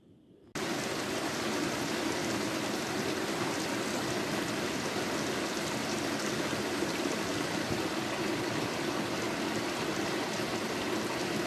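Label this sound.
rain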